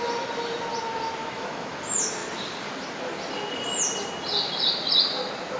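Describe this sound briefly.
Small birds calling over a steady outdoor hiss.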